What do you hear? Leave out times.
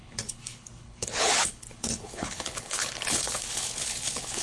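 Plastic shrink-wrap being torn and peeled off a cardboard trading-card box, with crinkling and a few sharp clicks.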